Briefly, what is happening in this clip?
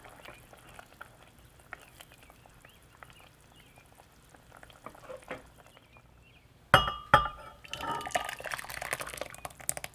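Silicone spatula stirring tomato sauce in a stainless steel saucepan.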